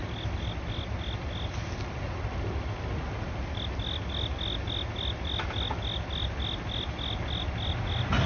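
Freight train tank cars rolling past, a steady low rumble, with a cricket chirping in short even pulses about four a second over it. A louder rushing noise comes in near the end.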